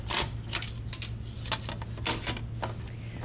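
Irregular sharp clicks and taps of embroidery materials being handled on a worktable, the loudest about two seconds in, over a steady low electrical hum.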